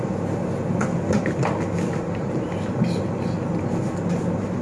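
Plastic shaker bottle of pancake mix handled: a few sharp clicks and knocks about a second in and again near three seconds, over a steady low hum.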